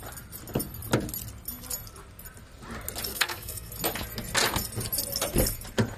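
Keys and a metal chain on a keyring jangling and clinking as a key is worked into a car's door lock, in a series of sharp, irregular rattles.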